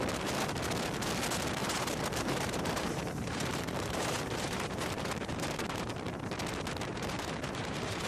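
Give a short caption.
Wind rushing over the microphone of a skier's camera at speed, mixed with the hiss of skis sliding over soft spring snow.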